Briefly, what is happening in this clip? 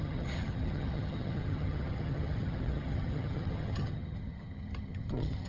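A vehicle idling with a steady low rumble and hum.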